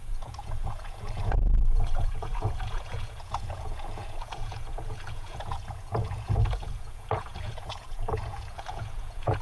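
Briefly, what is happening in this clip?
Kayak being paddled with a double-bladed paddle.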